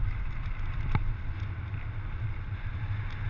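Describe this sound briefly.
Mountain bike descending a dirt singletrack at speed: wind buffeting the microphone and a steady low rumble of tyres on dirt, broken by scattered rattles and knocks from the bike over bumps.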